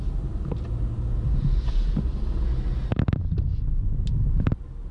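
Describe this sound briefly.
Steady low rumble of a car's engine and tyres on the road, heard from inside the cabin.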